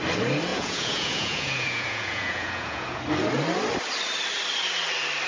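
Centrifugal-supercharged Ford Mustang V8 blipped twice in free revs. After each blip the Tial blow-off valve vents with a rush of air, and the supercharger's high whistle falls away as it spins down.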